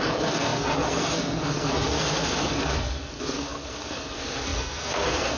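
Household handling noises: rustling as something like a bag or cloth bundle is moved, with a sharp knock at the start and a louder knock about four and a half seconds in.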